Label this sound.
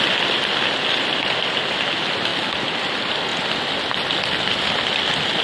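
rain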